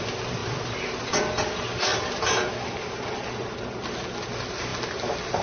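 Flourless apple pancake sizzling steadily in a stainless steel frying pan, with a few sharp scrapes and clinks of a metal spatula against the pan about one to two seconds in as it is worked under the pancake.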